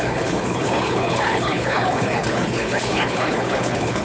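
Indistinct voices and crowd chatter echoing in a large hall, over the steady rolling rumble of quad roller skates on a wooden rink floor, with a few short clacks.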